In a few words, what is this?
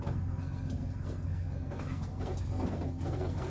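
truck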